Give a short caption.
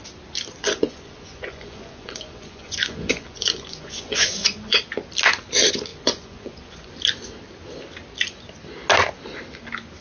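Eating shellfish from a seafood boil: shells cracked and picked apart by hand, with chewing. A scatter of sharp cracks and clicks.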